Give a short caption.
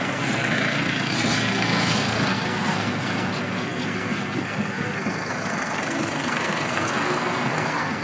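Road traffic passing close by: vehicle engines and tyres swell and fade as each one goes by.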